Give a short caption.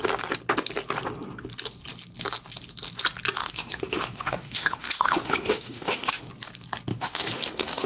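A person eating close to the microphone: continuous wet chewing and smacking of mala-sauced pig's trotters and wide glass noodles, with crunchy bites mixed in.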